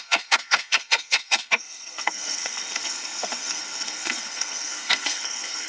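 Rapid chops of a small chopping knife into a green bamboo pole, about five strikes a second, stopping about one and a half seconds in. After that a steady high insect drone, with a few light knocks as the pole is handled.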